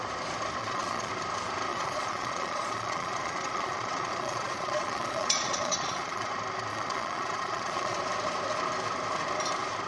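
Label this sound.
roll forming machine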